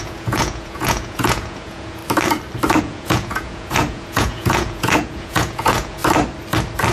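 Clan 0.24cc model diesel being hand-flicked by its propeller to start it: a sharp snap over compression about two and a half times a second, without the engine catching into a run.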